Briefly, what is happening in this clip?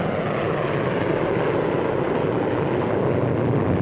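Jet engines of Avro Vulcan delta-wing bombers in flight, a continuous jet noise.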